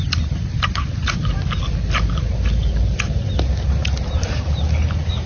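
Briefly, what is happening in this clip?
Close-up chewing and lip-smacking while eating roasted crocodile meat dipped in sauce.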